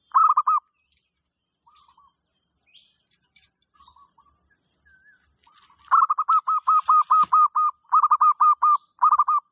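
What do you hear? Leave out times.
Zebra dove (perkutut) calling.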